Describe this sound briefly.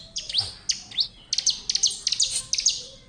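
Bar-winged prinia (ciblek) singing: long bouts of rapid, high, sharp chirps broken by several short pauses, with a few lower slurred notes between bouts.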